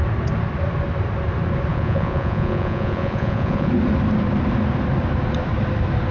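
Steady low rumble of distant motor traffic, with a slight swell about halfway through.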